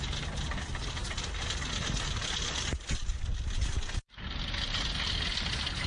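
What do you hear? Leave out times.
Wire shopping cart rolling and rattling over asphalt.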